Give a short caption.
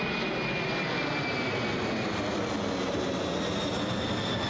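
Boeing 747-400 freighter's four jet engines at climb power as the plane passes low overhead just after takeoff.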